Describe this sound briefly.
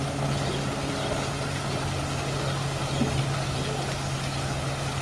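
Steady rush of water from an artificial rock waterfall pouring into a pool, with a low, steady machine-like hum underneath.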